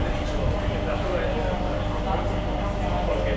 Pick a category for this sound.
Soundscapes > Urban